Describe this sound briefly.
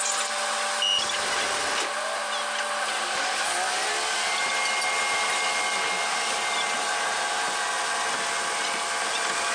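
KiHa 47 diesel railcar's engine and running noise, sped up fivefold so that it buzzes like a power tool.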